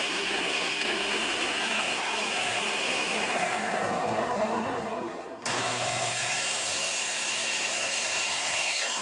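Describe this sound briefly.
Electric power saws running and cutting wood.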